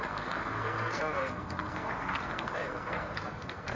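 City street ambience: a steady hum of traffic with faint voices talking in the background.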